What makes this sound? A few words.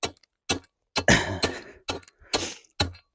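tamping bar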